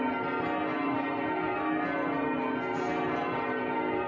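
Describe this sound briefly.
A newly restored ring of six church bells being raised, the bells striking over one another in a continuous, jumbled clangour, heard from the ringing chamber below.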